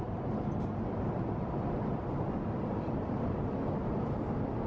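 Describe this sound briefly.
Steady cabin noise of an Airbus A350-900 airliner in flight: an even, loud low roar of airflow and engines.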